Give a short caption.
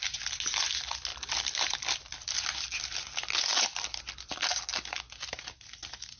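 Foil wrapper of a 2013 Topps Football trading-card pack being torn open and peeled apart by hand: irregular crinkling and tearing.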